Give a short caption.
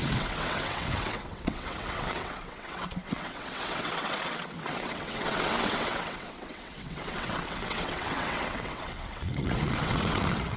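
Skis hissing and scraping over packed snow on a fast downhill run, with wind buffeting the microphone. The rush swells and fades from turn to turn, with a few sharp clicks along the way.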